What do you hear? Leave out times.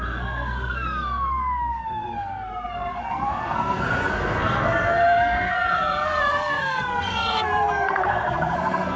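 Several fire-engine sirens wailing at once, each rising and falling and overlapping the others, over a low rumble of engines.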